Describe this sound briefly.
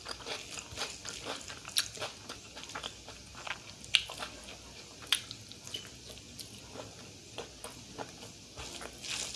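Close-miked eating sounds: a rapid patter of small wet clicks and crackles from fingers mixing rice with chicken curry on a steel plate, along with chewing.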